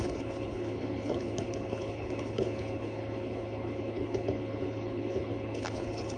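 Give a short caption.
A few faint, sharp clicks and small taps of a watchmaker's tweezers and tools on the parts of a watch movement being fitted together, over a steady low hum.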